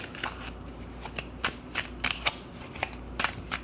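A deck of oracle cards shuffled by hand: a quick, irregular run of crisp card snaps and clicks, about four or five a second.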